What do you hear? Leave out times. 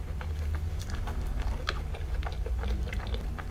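Biting and chewing crisp-topped choux pastry close to the microphone, with many small sharp crackles of the crust, over a steady low hum.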